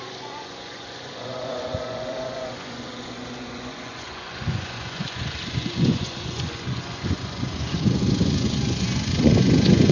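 Wind buffeting the phone's microphone in irregular gusts, growing stronger about halfway through.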